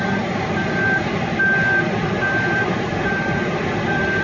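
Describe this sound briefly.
Caterpillar 972M wheel loader reversing.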